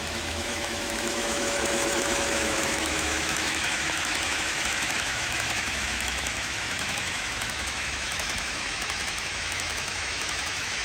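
HO scale model coal train rolling past on sectional track: a steady rush of small wheels on the rails and hopper cars clattering along, growing louder about a second in as the cars pass close by.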